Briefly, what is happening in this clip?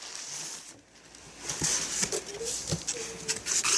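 Cardboard shipping box being opened by hand: flaps pulled back and handled, with bursts of rustling and scraping cardboard and scattered knocks and clicks.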